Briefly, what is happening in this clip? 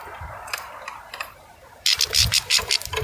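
Bursts of rapid high clicking and scratching, with a few short low thumps, as a European goldfinch rummages and pecks in a pile of sunflower seeds on a wooden board close to the microphone.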